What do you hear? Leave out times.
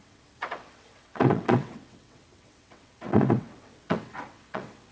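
A run of knocks and thuds from a man handling things at a wooden pulpit, stepping away and sitting down on a wooden church pew.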